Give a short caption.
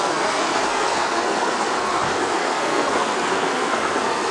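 Steady rush of flowing stream water.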